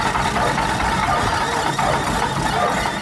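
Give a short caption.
A 10 kW diesel generator set's engine running down as its stop lever is held.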